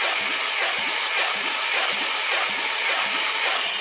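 Peugeot TU5JP4 1.6-litre 16-valve petrol engine being cranked on its starter for a compression test of the third cylinder: a steady loud hiss with a regular pulse a little under twice a second, stopping about four seconds in. The gauge builds to 11 kg/cm² on this cylinder.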